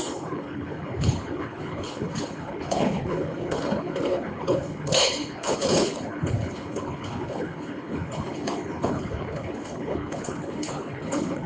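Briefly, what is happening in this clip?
Socket ratchet wrench clicking in short, irregular runs while bolts on a top-load washing machine's gearbox mounting plate are tightened, with metal clinks of tool on bolt.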